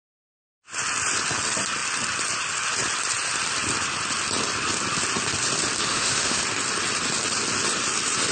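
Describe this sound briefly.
Marinated meat sizzling on a wire grill over hot charcoal: a steady hiss dotted with small crackles and pops from the coals.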